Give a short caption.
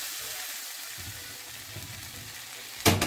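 Cooked dal poured into a hot pan of fried spinach, tomato and onion, sizzling.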